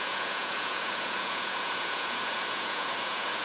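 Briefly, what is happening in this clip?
Electric heat gun blowing hot air steadily to shrink thick heat-shrink tubing onto plier handles: an even rush of air with a thin steady high tone in it.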